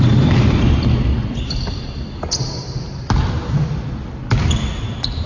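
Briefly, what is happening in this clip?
Basketball bouncing on a hardwood gym floor during play, a few sharp bounces at irregular intervals, with running footsteps and short high sneaker squeaks, all echoing in the gym.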